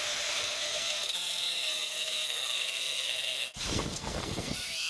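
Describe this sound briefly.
Handheld 4-inch angle grinder with an abrasive cutoff wheel cutting through steel railroad rail: a steady, loud, high-pitched grinding.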